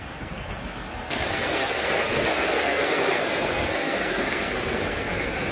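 Sea surf washing onto a sandy beach, a steady rushing hiss that jumps louder about a second in.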